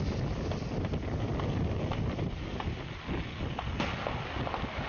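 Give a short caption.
Aerial firework shells bursting in a continuous barrage of bangs and crackle.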